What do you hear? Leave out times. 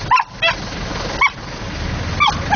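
Jack Russell terrier barking.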